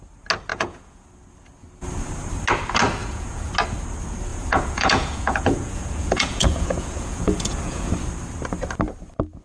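A 10mm socket on a long extension bar is worked on the door mirror's mounting nut inside a car door: irregular sharp metallic clicks and knocks over a steady whir. The whir starts about one and a half seconds in and stops near the end.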